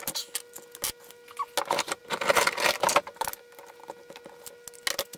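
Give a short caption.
Plastic Rubik's cube pieces clicking and clattering as the cube is pried apart and the pieces are set down on a tabletop.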